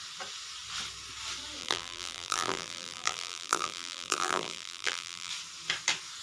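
Chopped vegetables and chicken pieces sizzling in a pan while a spatula stirs them, with a steady frying hiss and irregular scrapes of the spatula against the pan.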